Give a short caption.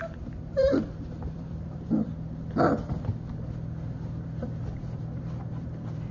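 Three-and-a-half-week-old German shorthaired pointer puppies giving a handful of short, wavering whines.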